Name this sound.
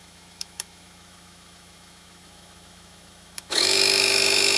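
tire inflator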